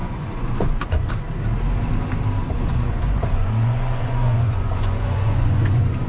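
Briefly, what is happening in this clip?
John Deere 6140M tractor's diesel engine running steadily under load, heard inside the cab while it pulls a tine cultivator through the soil.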